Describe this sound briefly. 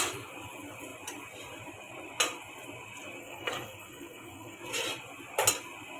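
Spatula knocking and scraping against a metal kadhai while curry leaves and green chillies fry in a little oil.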